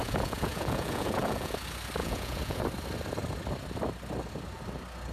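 John Deere 450J LT crawler dozer's diesel engine running, a steady low drone with uneven rattling over it.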